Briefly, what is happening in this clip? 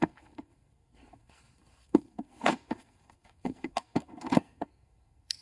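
Hollow plastic knocks and taps from a dog's paws stepping onto and off an upturned plastic tub, coming in irregular clusters.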